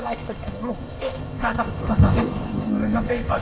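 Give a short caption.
A man speaking.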